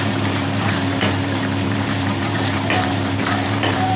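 A spoon stirring thick okra gojju simmering in a pan, with a few short clicks of the spoon against the pan over a steady low hum.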